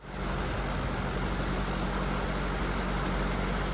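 Vehicle engine idling steadily, a low even hum with a noisy wash over it, starting just after the first moment.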